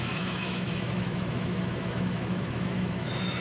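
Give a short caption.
Bandsaw running with a steady motor hum while its blade cuts through a wooden block, the high cutting noise rising and falling away again several times as the piece is fed into the blade in short cuts and pulled back.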